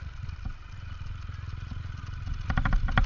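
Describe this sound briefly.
Motorcycle engine running at low speed, with scattered knocks and rattles as the bike rolls over a rutted dirt track.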